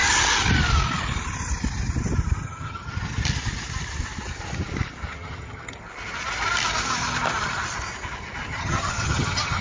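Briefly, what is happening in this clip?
Small electric RC car running, its motor whine rising and falling as it speeds up and slows.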